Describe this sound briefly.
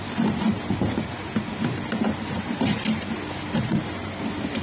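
Hands handling the plastic wiring connectors and harness inside a car door.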